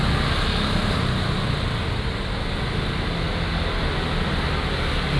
Zhongxing Rd., Jincheng Township - Walking in the Street
Walking in the Street, Traffic Sound